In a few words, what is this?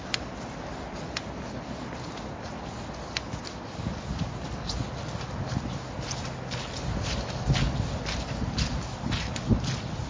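wind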